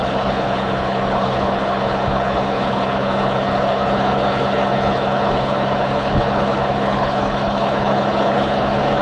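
Can-Am Spyder three-wheeled motorcycle cruising steadily at about 30 mph: a constant engine and drivetrain hum over road and wind noise, with one brief knock about two-thirds of the way through.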